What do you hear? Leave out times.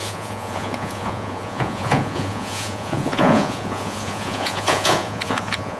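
Scattered knocks and clunks as stage equipment and furniture are handled and set down.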